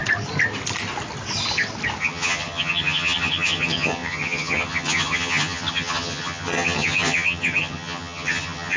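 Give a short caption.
Small birds chirping in the background in rapid, repeated trills.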